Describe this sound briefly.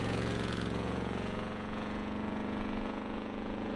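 Supercharged engine of a Chevrolet tow truck driving and accelerating.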